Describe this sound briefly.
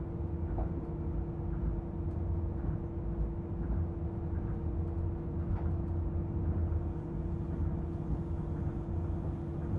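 Hitachi-built, resistor-controlled Tokyo Monorail Series 1000 car running at a steady pace, heard from inside the car: a steady low rumble with a steady hum on top.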